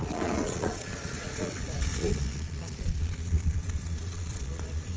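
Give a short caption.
Gas grill running hot, with lobster tails and a sea bass fillet sizzling on the grate: a steady hiss over a low rumble, with faint voices in the background.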